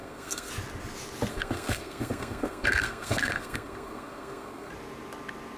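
Handling noise: a scatter of light knocks and rustles, the loudest two close together about three seconds in, over a faint steady hum.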